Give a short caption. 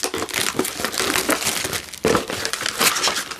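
Clear plastic wrap crinkling and cardboard rustling as a cardboard mailer is handled and its plastic wrapping pulled open.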